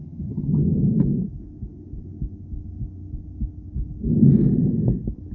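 A woman's heartbeat heard through a stethoscope on her chest: soft low thuds, covered twice, about half a second in and again about three and a half seconds later, by a loud breath through the stethoscope.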